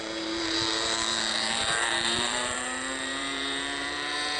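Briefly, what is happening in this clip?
Small .15-size nitro glow engine of a radio-controlled model airplane running at high throttle in flight, a high buzz that swells and fades as the plane makes three passes, its pitch dropping each time it goes by.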